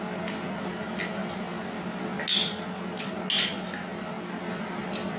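Metal spoon clinking and scraping against a plate of food as someone eats. There are a few light clicks, and two sharper clinks about a second apart midway.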